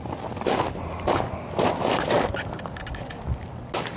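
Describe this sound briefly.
Irregular handling noises from someone working at a plastic barrel target box on gravel: scattered clicks and knocks, rustling, and gravel crunching underfoot and under the knees.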